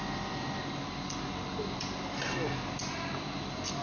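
Someone eating cooked crab by hand: about six sharp, irregularly spaced clicks and cracks of shell and mouth over a steady low hum.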